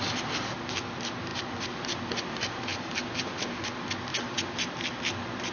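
A nail buffer block rasping back and forth across a fingernail in quick, even strokes, several a second, filing down the nail surface to prepare it for an acrylic overlay.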